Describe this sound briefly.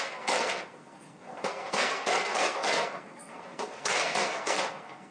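Push-along corn popper toy rolled across a rug, its balls popping and clattering inside the plastic dome in four bursts of rapid clacks with short pauses between.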